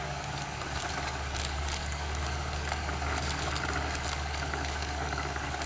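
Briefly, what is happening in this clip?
Challenger II ultralight's engine and propeller running steadily.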